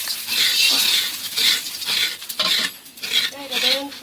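A metal spoon scraping coconut meat from the inside of a hard coconut shell, in repeated rasping strokes about two a second, with bits of grated coconut falling into a plastic bowl.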